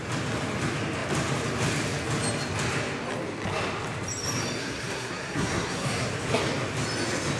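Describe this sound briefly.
Boxing mitt work: gloves thudding on focus mitts and feet shuffling on the ring canvas over a steady, noisy gym din.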